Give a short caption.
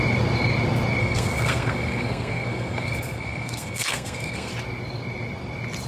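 Crickets chirping in steady rhythmic pulses, a night-time ambience bed.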